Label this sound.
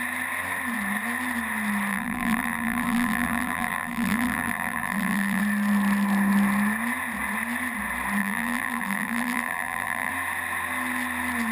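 boat engine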